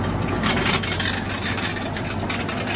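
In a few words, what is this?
bulldozer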